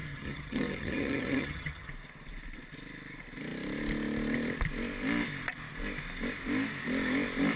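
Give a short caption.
Enduro motorcycle engine revving up and easing off over and over as the bike is ridden along a rough, snowy trail, heard from a helmet-mounted camera. Occasional sharp knocks and rattles come from the bike over bumps.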